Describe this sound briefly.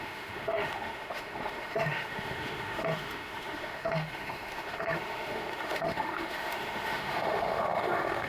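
Male northern elephant seals' pulsed threat call.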